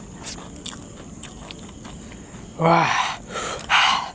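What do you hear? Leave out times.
Crunching bites of crisp pani puri shells, heard as scattered short sharp cracks.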